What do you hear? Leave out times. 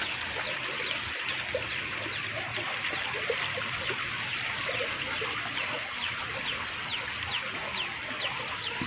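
Hands mixing and kneading a crumbly dough of grated cauliflower and wheat flour in a stainless steel plate: a steady scratchy rustle full of small crackles.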